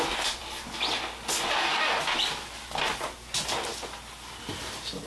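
A scoop scraping and rustling through dry bark-chip substrate in a snake enclosure as waste is dug out, in a series of short separate scrapes.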